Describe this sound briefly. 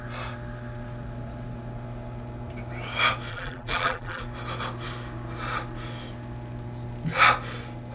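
A man breathing hard in irregular gasps and snorting sniffs, as if in distress, over a low steady hum.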